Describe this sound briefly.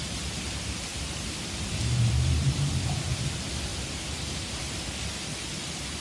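Steady hiss of hard rain falling.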